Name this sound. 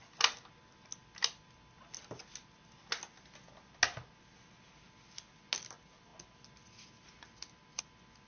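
tape gun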